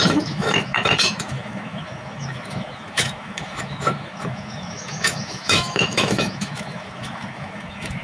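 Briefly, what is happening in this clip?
Steel try square and small teak pieces being handled on a concrete floor while marking out: scattered light clicks and clinks, bunched in a few short clusters.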